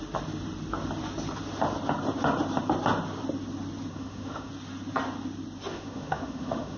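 Wooden parts of a laser-cut plywood puzzle mechanism handled by hand: scattered clicks and taps of wood on wood, with a cluster of sharper clicks about two to three seconds in and a few softer ones later.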